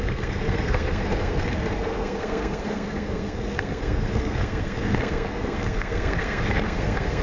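Wind buffeting the microphone and knobby mountain-bike tyres rolling over a gravelly dirt road while riding, a loud, steady rush with no breaks.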